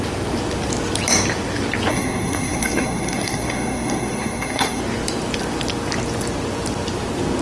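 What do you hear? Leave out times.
Metal spoon clinking against a glass baking dish while scooping baked macaroni and cheese.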